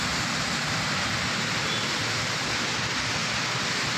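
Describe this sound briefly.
Heavy rain pouring on a flooded road, with vehicle tyres swishing through the standing water: a steady, even hiss.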